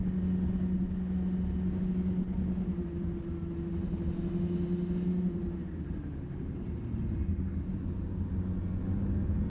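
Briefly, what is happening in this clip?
Racing kart engine heard from the kart's own onboard camera, running at a steady high pitch on the straight.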